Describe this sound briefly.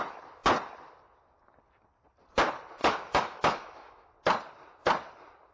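Pistol fire from a 9 mm Glock 17.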